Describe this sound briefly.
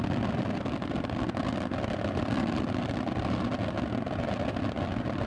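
Aerial fireworks display in a dense barrage, many bursts running together into a continuous rumble.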